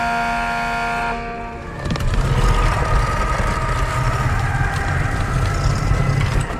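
A steady pitched tone sounds for about the first one and a half seconds. Then comes the heavy grinding rumble of a large stone millstone being pushed round by its wooden bar, which eases off near the end.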